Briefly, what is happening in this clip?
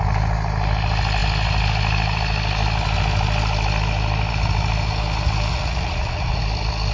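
Tractor engine running steadily at a constant speed.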